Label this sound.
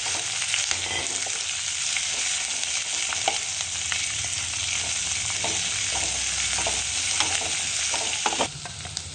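frying onions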